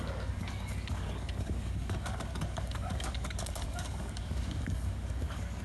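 Hoofbeats of a Connemara-type pony cantering on turf, with a cluster of sharper clicks about one and a half to three and a half seconds in as it takes a log fence, over a steady low rumble.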